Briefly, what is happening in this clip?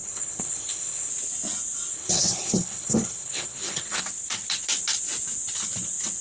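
Crickets chirring steadily and high-pitched in the background.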